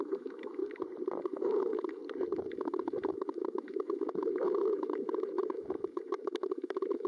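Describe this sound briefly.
Underwater sound picked up by a camera filming a coral reef.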